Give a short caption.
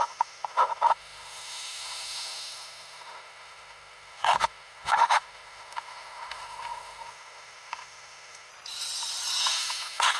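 Scuba diver breathing underwater on a regulator, two breaths.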